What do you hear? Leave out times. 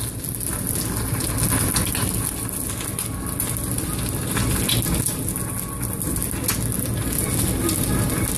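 An egg frying in a small skillet.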